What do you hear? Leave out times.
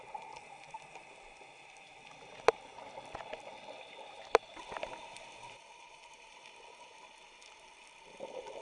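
Underwater sound of a scuba diver breathing through a regulator.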